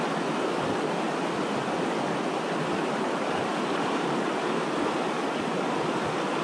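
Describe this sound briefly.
Steady rush of a shallow mountain river flowing over rocky riffles.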